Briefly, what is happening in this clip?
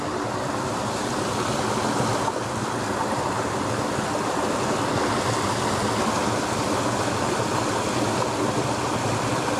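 Steady rushing of water flowing along a drainage ditch.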